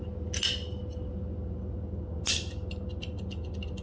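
TWOSUN TS210 titanium-handled button-lock folding knife being snapped open and shut: two sharp metallic clicks, about half a second in and about two and a half seconds in, the second followed by a run of faint small ticks.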